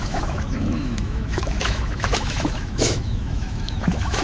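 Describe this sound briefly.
Large hooked fish thrashing at the water's surface as it is played on a cane pole, with irregular sharp splashes.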